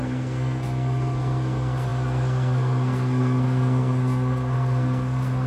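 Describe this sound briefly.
Boat engine running steadily at an even speed, a constant drone with no change in pitch.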